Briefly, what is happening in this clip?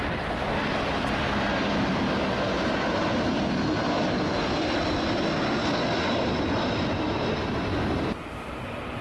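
Jet airliner engines in three clips cut together. First a twin-engine Boeing 777 taxiing.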